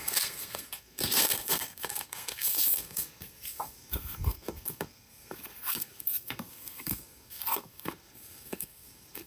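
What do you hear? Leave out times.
Trading cards handled by hand: faint scattered clicks, taps and rustles of card stock as cards are picked up, flipped and laid down, in loose clusters with short gaps.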